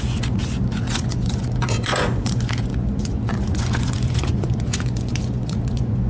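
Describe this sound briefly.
Scissors snipping along the edge of a book-jacket cover, and the cover crinkling as it is handled: a handful of short, sharp sounds spread out over a steady low hum.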